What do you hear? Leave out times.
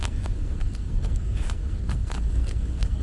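A puppy digging in dry, loose soil with its front paws.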